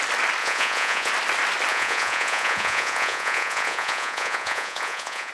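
Audience applauding, a dense, steady clapping that tapers off slightly near the end.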